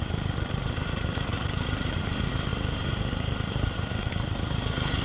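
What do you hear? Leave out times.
Single-cylinder four-stroke dual-sport motorcycle engine running steadily while riding a dirt trail.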